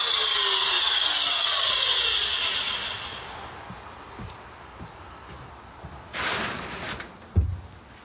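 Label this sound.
power saw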